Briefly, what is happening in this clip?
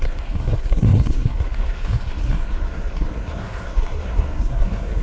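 Wind buffeting the microphone in gusts, over the steady hum of distant highway traffic.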